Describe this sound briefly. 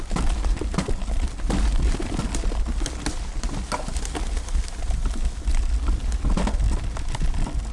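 Mountain bike rolling fast over a rough forest trail: irregular clatter and knocks as the bike jolts over bumps and roots, over a steady low rumble.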